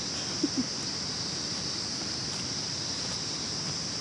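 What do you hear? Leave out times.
Steady, high-pitched insect chorus running without a break, with a few faint clicks and rustles of someone shifting about in a nylon tent.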